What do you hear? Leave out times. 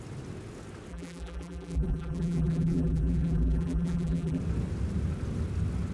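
Thunder rumbling over steady heavy rain.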